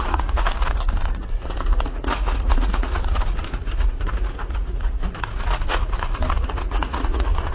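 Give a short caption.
Supermarket aisle ambience: a continuous rattle of small clicks, like a shopping trolley rolling over a tiled floor, over a steady low hum.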